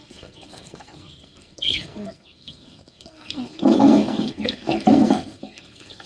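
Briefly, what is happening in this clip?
Domestic hens clucking on and off, with scattered short clicks and knocks.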